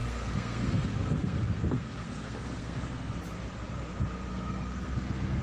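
Steady road traffic noise with a low rumble, mixed with wind buffeting the phone's microphone.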